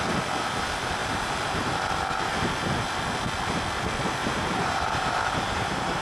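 Steady rush of wind and road noise from a motorcycle under way, heard through a camera microphone on the moving bike, with the engine running underneath.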